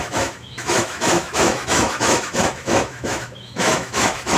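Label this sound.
hand scraping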